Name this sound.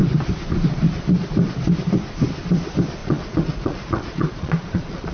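shaken bowl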